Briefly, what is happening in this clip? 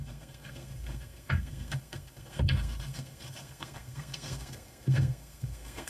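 Metal laser engraver frame being handled and shifted on a wooden spoilboard: repeated knocks, clicks and scrapes as it is set down and nudged into place over its feet.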